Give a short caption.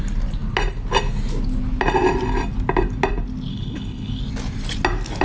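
Close-miked eating sounds: dried chili flakes rustling on a plate as a large pale food is pushed and rolled through them, with sharp clicks and mouth sounds as it is bitten and eaten.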